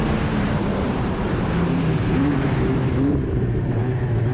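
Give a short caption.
2009 Arctic Cat Crossfire 1000 snowmobile's two-stroke twin engine running loud through an aftermarket GGB exhaust can while riding. Its pitch sags and climbs with the throttle.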